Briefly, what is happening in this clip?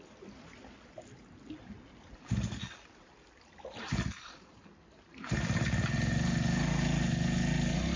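Small petrol-engine portable water pump pumping seawater.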